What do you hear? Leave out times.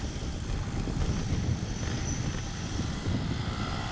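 Steady wind rush on the microphone of a road bike in motion. An engine-driven vehicle passes.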